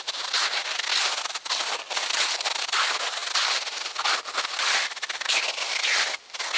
neoscenes: ice walk, Suomenlinna
a warming early spring sunshine, finally looking a bit red-shifted (still much of the winter blue-shift left, however), night air still very cold, far below zero -- footsteps leave this sonic trace.
Helsinki, Finland, 16 April, 14:44